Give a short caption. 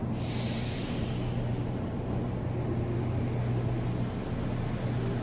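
Concarril NM-79 rubber-tyred metro train pulling out of an underground station.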